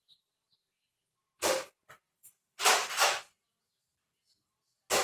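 Nerf N-Strike Longshot CS-6 spring-powered dart blaster being worked and fired: a few separate sharp clacks, about one and a half seconds in and again near the end, with a short noisy burst of air about two and a half seconds in.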